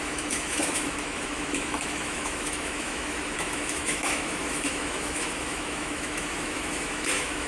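Steady room hum with a faint low drone, and scattered light clicks and taps from cardboard and foam packaging being handled; the two sharpest come about three and a half seconds in and near the end.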